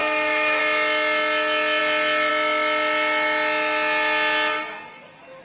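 WDM3D diesel locomotive's air horn sounding one long, loud, steady blast of several notes together, stopping about four and a half seconds in.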